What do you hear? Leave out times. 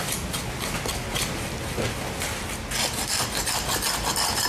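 Gloved hands scraping and rubbing premix concrete along steel frame rails, in runs of quick strokes with short pauses between them.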